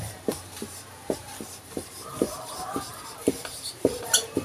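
Whiteboard marker writing on a whiteboard: faint, irregular taps and strokes of the felt tip as letters are written, with a brief higher squeak near the end.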